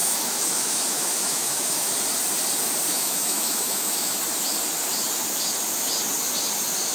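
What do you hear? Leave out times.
Mountain stream rushing over boulders in a steady wash of water, with a high insect chorus pulsing above it for most of the time.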